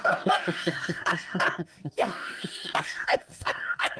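Two men laughing hard, in a run of short, choppy bursts of laughter with breathy gasps between them.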